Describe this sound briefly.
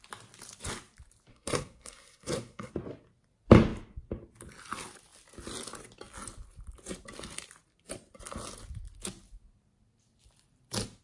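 Glossy slime mixed with foam beads being squeezed and kneaded by hand: irregular sticky crackling, squishing and crunching.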